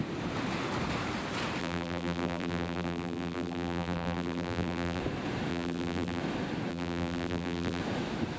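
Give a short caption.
Ocean surf breaking on a rocky shore.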